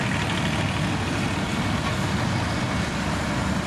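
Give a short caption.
Diesel engines of heavy road-building machines, a motor grader and road rollers, running steadily.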